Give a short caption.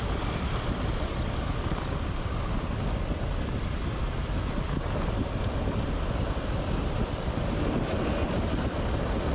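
Steady wind buffeting the microphone of a moving vehicle, with road and engine noise underneath.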